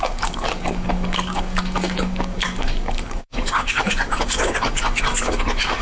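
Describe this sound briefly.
Close-miked eating of raw marinated tiger prawn.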